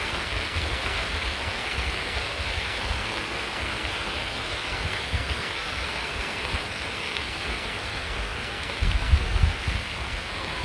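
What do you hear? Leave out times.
Steady rain falling, an even hiss.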